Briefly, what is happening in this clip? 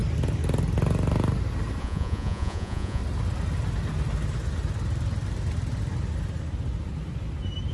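Busy street ambience: a steady low rumble of passing motorbikes and cars.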